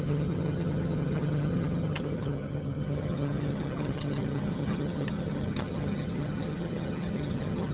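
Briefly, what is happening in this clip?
Volvo Penta sterndrive engine of a 2003 Ebbtide Campione 210 running under throttle-lever control.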